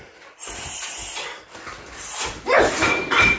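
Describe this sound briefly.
Roundhouse kicks landing on a 60 kg Everlast heavy bag: a series of heavy thuds.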